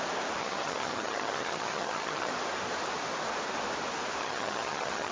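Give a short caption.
Mountain creek rushing and splashing over a small rocky cascade: a steady, unbroken roar of white water.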